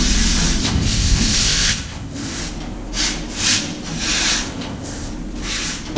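Hiss of a handheld gas or air jet aimed at a freshly poured silicone mould layer. It runs steadily for about two seconds, then comes in several short spurts, over a low steady hum.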